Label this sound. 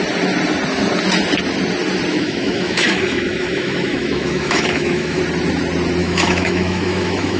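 electric motor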